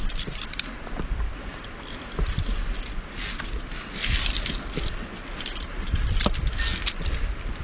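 Metal carabiners and clipping gear on a via ferrata lanyard jangling and clinking against each other and the steel cable as the climber moves, in irregular clusters of sharp clicks. Wind rumbles on the helmet-mounted microphone throughout.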